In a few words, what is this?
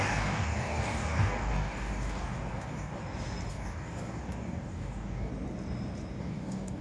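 SUV engine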